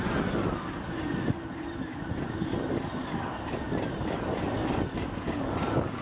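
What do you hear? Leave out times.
Eurostar Class 373 high-speed train passing close at speed: a steady rush of wheels on rail and air along the coaches.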